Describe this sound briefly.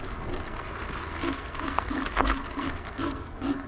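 Yugen RX11 electric scooter riding along a road: steady wind and road noise with a running hum around the mid range.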